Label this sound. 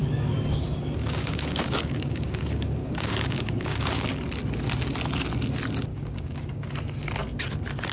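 truck cab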